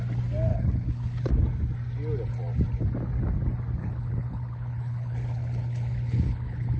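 Steady low hum of a water pump running, with water from a return jet churning and splashing at the surface.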